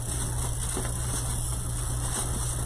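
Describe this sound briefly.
Ribbon rustling in short irregular spurts as the loops of a bow are fluffed out by hand, over a steady low hum and hiss.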